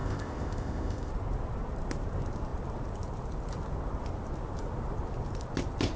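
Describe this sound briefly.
Wood fire crackling in a fireplace.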